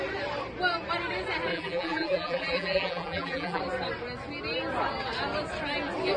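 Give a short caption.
Speech and chatter: people talking over one another, with no other sound standing out.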